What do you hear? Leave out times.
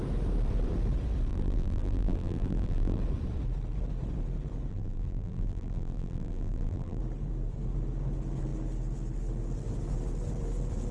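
2019 Suzuki Jimny's 1.5-litre engine running steadily as the jeep drives a rough dirt track, heard from a hood-mounted camera with heavy low rumble from the ground and the mount.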